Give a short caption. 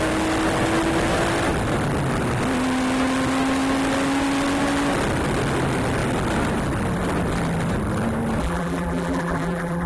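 Nissan Skyline GTS-T's engine and exhaust under hard track driving, heard from a camera on its boot.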